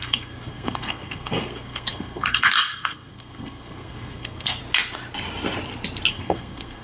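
Dungeness crab shell being cracked and picked apart by hand, with chewing. A quick run of sharp cracks comes about two and a half seconds in and two more snaps come a couple of seconds later, with small clicks and crunches between.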